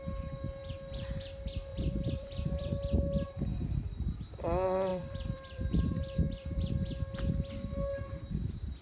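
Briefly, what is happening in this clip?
Birds calling outdoors.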